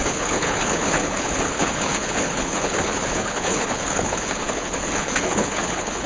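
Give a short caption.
Steady rushing background noise with a strong high hiss and scattered faint ticks.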